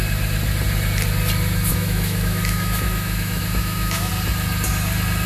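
A BMW E46 M3's straight-six engine idling steadily, a low, even drone with no change in speed.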